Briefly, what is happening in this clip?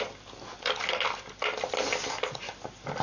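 A French bulldog eating dry kibble from a plastic slow-feeder bowl: irregular clicks and rattles of pellets against the plastic as it works them out from between the bumps.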